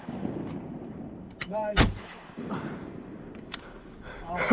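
A single shotgun blast about one and a half seconds in, sharp and loud with a short echo after it. Loud voices come near the end.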